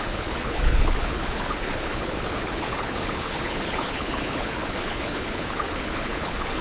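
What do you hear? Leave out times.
Steady rushing outdoor background noise, with a few deep low rumbles.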